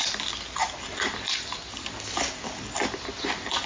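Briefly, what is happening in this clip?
Close-miked biting and chewing of chewy braised beef skin in chilli oil: a run of wet mouth clicks and smacks.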